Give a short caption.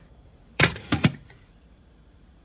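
A glass pot lid knocking and clinking against a frying pan in a few sharp strikes.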